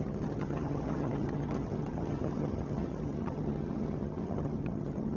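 Wind buffeting the microphone: a loud, steady low rush of wind noise.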